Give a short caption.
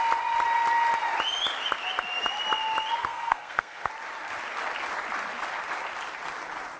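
Studio audience applauding.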